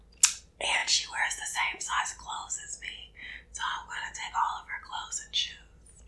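A woman whispering for several seconds, after a sharp click a little under half a second in.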